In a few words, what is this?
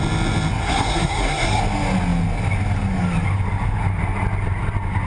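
car engine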